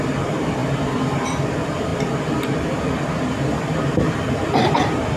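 Steady low room noise with a faint hum. Near the end come a single dull knock and then two short, sharp scraping noises close together: utensils handled against a ceramic bowl during a meal.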